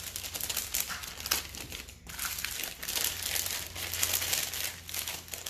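Clear plastic packaging crinkling and rustling in irregular bursts as small items are handled and bagged.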